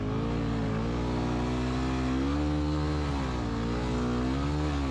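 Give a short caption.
Off-road vehicle engine working in soft dune sand, revs rising and falling over and over.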